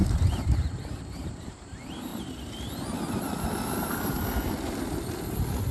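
Traxxas Bigfoot No. 1 radio-controlled monster truck driven flat out over hard dirt: its brushed electric motor gives a faint whine that rises and falls over a steady low rumble, with a brief louder thump near the end.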